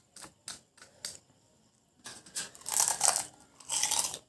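Crisp pani puri shells being poked open with a fingertip, a few sharp cracks, then loud close-up crunching as a filled pani puri is bitten and chewed.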